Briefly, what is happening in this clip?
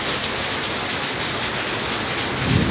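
Heavy rain pouring steadily, an even hiss of drops hitting a glass balcony railing and hard surfaces.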